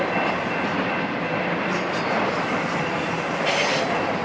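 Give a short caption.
Intermodal freight train cars rolling past: steady noise of steel wheels on rail, with a high, steady wheel squeal over it and scattered sharp clicks and clanks from the wheels and couplings.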